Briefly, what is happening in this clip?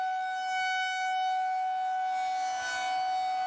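Federal Signal 2001-SRN rotating electromechanical tornado siren sounding a steady tone during a test, its horn turning on the pole while the pitch holds level.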